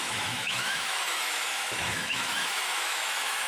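Small hand-held rotary tool running steadily with a high whine and hiss while its cutter radiuses the sharp top edge of a bronze valve-guide liner in a cast-iron cylinder head. Its pitch briefly dips and swoops several times as it is pressed in and eased off.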